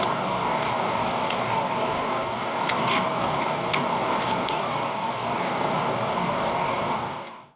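A few light plastic clicks and taps from handling a small black battery holder, over a steady hiss with a faint steady tone. The sound cuts off abruptly near the end.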